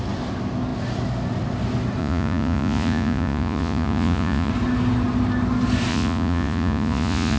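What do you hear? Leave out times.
A cruise boat's engine running with a steady hum, over water rushing along the hull and wind on the microphone, with several short splashy swells of noise.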